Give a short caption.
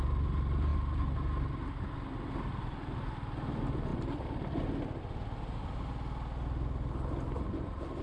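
Yamaha 150 cc single-cylinder motorcycle engine running steadily while riding along a gravel road, mixed with low rumbling noise.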